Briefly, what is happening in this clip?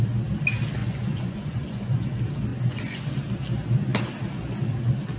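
A metal fork clinks sharply against a bowl several times at uneven intervals as pasta salad is eaten, over a low steady hum.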